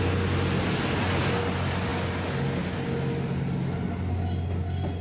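An 87-series diesel railcar train running past and away. The rumble of its engines and wheels fades about three and a half seconds in, leaving a steady low hum.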